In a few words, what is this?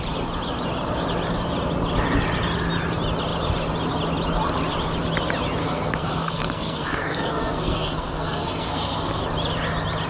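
loon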